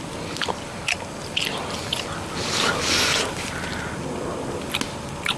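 A person chewing a raw grub with the mouth, a scatter of small wet clicks and smacks, with a breathy sound about two and a half seconds in.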